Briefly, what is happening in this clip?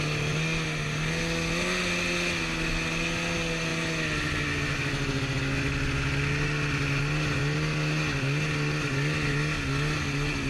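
Snowmobile engine on the move.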